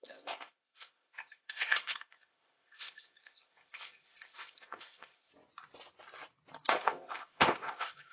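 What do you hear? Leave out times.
Small metal parts clicking and clinking against an alternator housing as it is put back together by hand: screws and washers are picked up and set down and the through-bolts are threaded in loosely. The knocks come at irregular intervals, with a few louder clanks along the way.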